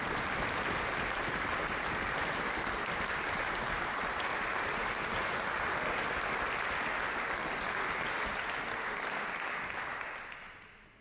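Audience applauding: steady, dense clapping that thins out and fades away near the end.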